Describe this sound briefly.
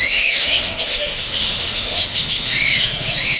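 A flock of caged budgerigars chirping and chattering, with many short warbled chirps overlapping continuously.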